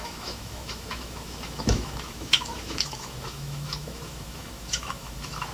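A person chewing food close to the microphone, with scattered wet mouth clicks and smacks and a brief low hum about halfway through.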